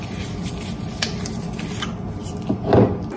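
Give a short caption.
Gloved hands handling a plastic dish-soap bottle: crinkly rubbing of the disposable plastic gloves on the bottle while its cap is worked open.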